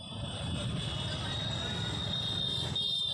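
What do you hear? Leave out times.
Loud rally crowd noise: many voices mixed with vehicle noise.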